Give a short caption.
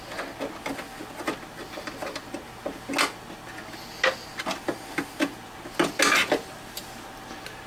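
Scattered clicks, taps and knocks of hand-work on a scooter's key switch and wiring.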